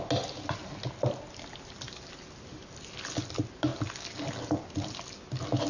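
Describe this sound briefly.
Wooden spoon stirring raw ground beef with milk and eggs in a mixing bowl: wet squelching with irregular knocks of the spoon against the bowl.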